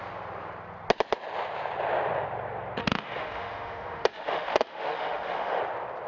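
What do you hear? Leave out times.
A 500-gram consumer firework cake firing its shots in quick succession.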